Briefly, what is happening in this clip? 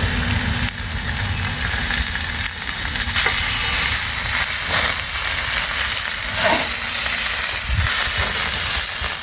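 Thick raw steaks sizzling hard as they are laid onto a very hot flat steel griddle over a wood campfire.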